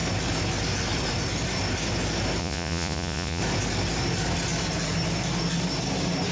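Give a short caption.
Small-block Chevy 383 stroker V8 running steadily on the engine dyno, loud and even with no revving.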